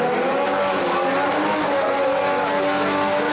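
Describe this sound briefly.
Drag-race VW Mk3 Golf's turbocharged Volvo T5 2.3-litre five-cylinder engine running at low revs, its pitch wavering gently up and down.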